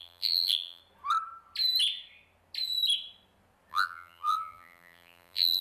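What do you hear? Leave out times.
Male white-rumped shama (murai batu) singing.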